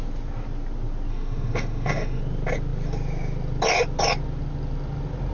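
Dashcam audio inside a moving car: steady low engine and road noise, broken by a few short sharp bursts about one and a half to two and a half seconds in and a louder pair of them about three and a half seconds in.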